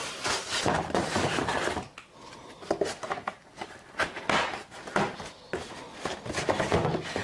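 Handling noise from a polystyrene beehive top and its fitted rim pieces being lifted, turned and pressed down on a cardboard-covered bench: scattered light knocks and clicks with rubbing and scraping, quieter for a moment partway through.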